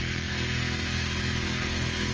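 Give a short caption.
Small petrol engine of a power weed sprayer running steadily at a constant speed, pumping herbicide through a long hose to a spray wand.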